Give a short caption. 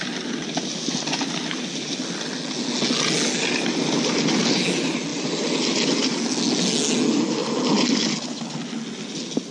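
Mountain bike tyres rolling over a loose gravel trail as a rider comes down a berm and passes close by.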